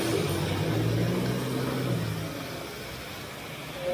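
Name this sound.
car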